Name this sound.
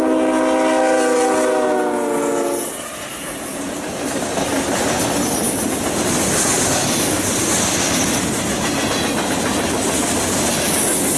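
freight train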